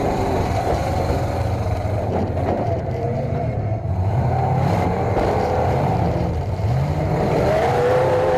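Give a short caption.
Demolition derby car's engine running hard and revving up and down again and again, heard from inside the stripped-out cabin.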